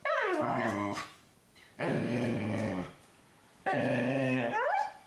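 A frightened dog crying in three drawn-out, whining cries, each about a second long, the first falling in pitch and the last ending on a rising glide.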